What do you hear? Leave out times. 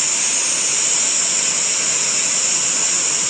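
A river in flood after heavy rain, its floodwater rushing past rocks in a loud, steady rush that sounds like a jet aeroplane.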